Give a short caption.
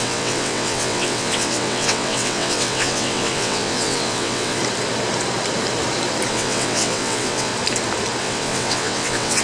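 Domestic cat eating wet pâté cat food at close range: scattered small wet clicks of chewing and licking over a steady background hiss.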